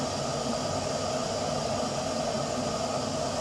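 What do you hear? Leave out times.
Electric kettle heating water with Bockwurst sausages inside, a steady hiss as the water gets hot but is not yet at the boil.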